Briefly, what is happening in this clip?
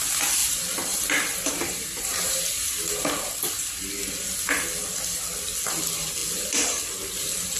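Sliced onions, chillies and curry leaves sizzling in oil in a non-stick pan while a spatula stirs them.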